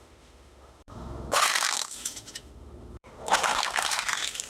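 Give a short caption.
Car tyre crushing a run of objects one after another: crumpling aluminium foil trays, a bag of crunchy snacks and plastic bottles.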